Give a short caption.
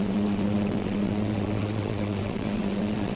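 Seaplane's propeller engine droning steadily at takeoff power, heard inside the cabin, over the hiss of water spray thrown up by the floats.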